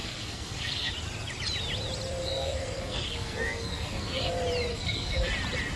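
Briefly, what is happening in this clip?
Several birds calling: many short high chirps, whistles and fast buzzy trills.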